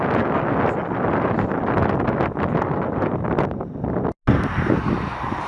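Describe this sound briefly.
Wind buffeting the camera's microphone: a loud, steady rush that starts and stops abruptly at two edits.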